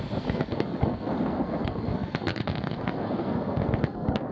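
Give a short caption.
Fireworks display.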